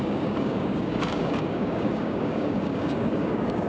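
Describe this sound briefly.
Airbus A320 cabin noise from a window seat over the wing as the airliner rolls on the ground after landing: a steady rumble of engine and wheel noise.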